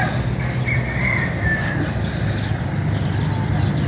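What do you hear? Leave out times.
Gamecocks crowing.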